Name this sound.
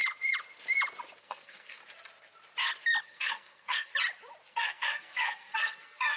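dog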